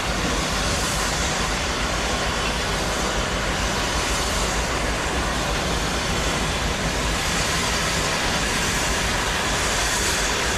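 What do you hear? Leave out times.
Train running past: a steady, even rush of noise.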